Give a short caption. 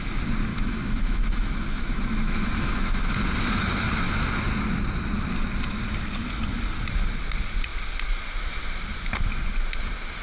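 Strong wind buffeting the microphone in a heavy low rumble, over surf washing up the beach.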